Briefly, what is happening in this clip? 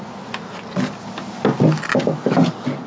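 Irregular knocks and thumps on wooden dock planks, a dog's feet and body moving on the boards.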